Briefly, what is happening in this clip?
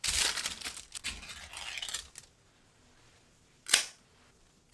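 Kitchen handling sounds.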